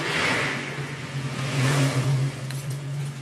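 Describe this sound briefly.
Industrial lockstitch sewing machine running and stitching through fabric, a steady motor hum.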